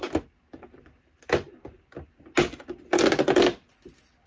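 Cardboard advent calendar door being pried open by hand: several sharp clicks and scrapes, then about three seconds in a longer rasp of cardboard lasting under a second.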